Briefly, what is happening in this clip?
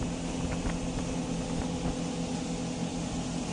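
Passenger motorboat's engine running steadily at cruising speed with a constant hum.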